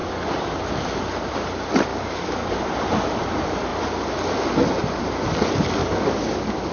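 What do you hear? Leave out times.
Wind buffeting the microphone over a steady wash of sea and waves.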